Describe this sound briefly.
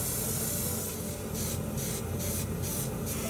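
Airbrush hissing as it sprays paint, the hiss cutting in and out in quick bursts as the trigger is worked, over a steady low hum.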